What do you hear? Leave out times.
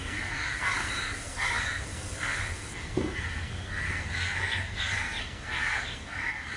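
Crows cawing repeatedly over a low hum.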